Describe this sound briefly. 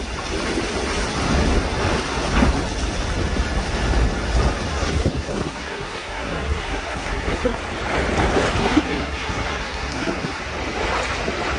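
Strong west wind buffeting the microphone, with the rush and splash of rough, high sea waves around a small fishing boat.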